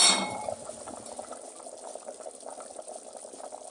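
A metal pot lid clanks and rings briefly as it is lifted off, then a pot of beef sauce bubbles quietly at a steady boil.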